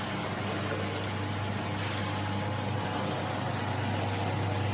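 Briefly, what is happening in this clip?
HTL-400F vertical form-fill-seal pouch packing machine running with a steady hum.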